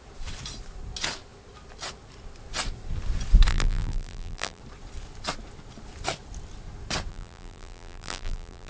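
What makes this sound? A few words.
hand trowel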